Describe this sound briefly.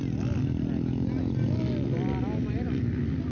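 Dirt bike engine running steadily close by, its pitch hardly changing, with voices faintly in the background.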